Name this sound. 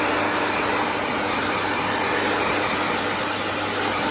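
hair dryer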